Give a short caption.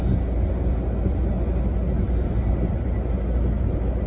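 Steady low rumble of a VIA Rail passenger train running along the track, heard from inside the passenger car, with a few faint knocks.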